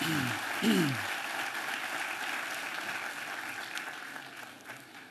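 Audience applauding, fading away gradually over about five seconds. Two brief falling cries come through near the start.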